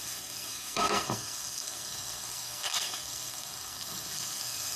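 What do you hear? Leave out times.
Mushrooms sizzling steadily in a hot sauté pan as they caramelise while being stirred.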